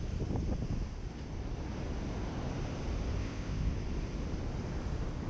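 Strong wind buffeting the microphone in uneven gusts, over the steady rush of breaking sea surf.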